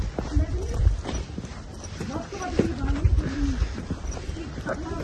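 Indistinct voices talking while walking, with footsteps on a paved road and wind or handling rumble on the microphone.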